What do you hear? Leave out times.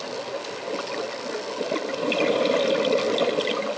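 Scuba diver breathing through a regulator underwater: a short hiss on each inhale.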